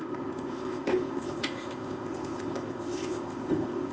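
Steel ladle stirring liquid in a stainless steel saucepan, clinking against the pan a few times, loudest about a second in, with a squishy sound from the liquid. Under it runs the steady hum of an induction cooktop.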